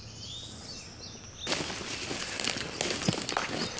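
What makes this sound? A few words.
shotgun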